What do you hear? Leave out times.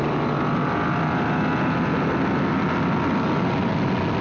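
Triumph Rocket 3's inline-three engine pulling hard in fifth gear from low revs, its pitch climbing slowly, with wind rushing over the microphone.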